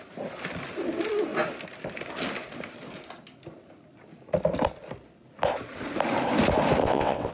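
Large cardboard shipping box being opened and unpacked: flaps rustling and scraping, then, after a brief lull about halfway through, a run of sharp knocks and clatters as the contents are pulled out and handled.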